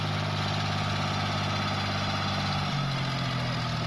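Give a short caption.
Eicher 485 tractor's three-cylinder diesel engine running while working a tipping trailer in soft sand.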